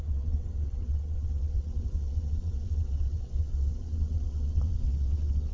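Low, uneven rumble of a distant diesel freight locomotive approaching slowly, with a faint hum that swells and fades.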